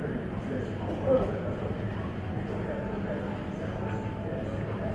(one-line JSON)
{"title": "Centrum Handlowe Turzyn, Szczecin, Poland", "date": "2010-09-29 12:38:00", "description": "Ambiance inside supermarket.", "latitude": "53.43", "longitude": "14.53", "altitude": "17", "timezone": "Europe/Warsaw"}